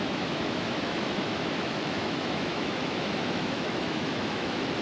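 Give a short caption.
Niagara Falls, the American Falls in the foreground, pouring: a steady, unbroken rush of falling water.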